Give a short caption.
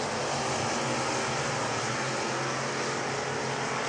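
Pack of dirt-track stock cars racing, several engines running hard at once, their pitches rising and falling as the cars pass.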